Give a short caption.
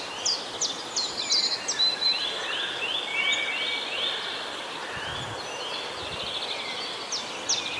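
Small songbirds singing: repeated phrases of rapid, falling notes run together in quick series.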